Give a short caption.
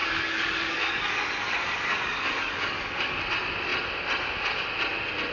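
Mountain bike rolling fast down a gravel track: a steady rush of tyre noise and wind on the camera.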